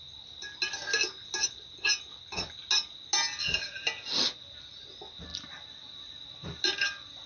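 A fork clinking and scraping against a plate, with chewing, in a dozen or so short irregular clicks; the sharpest come about three and six and a half seconds in. Under them a steady high insect trill runs on.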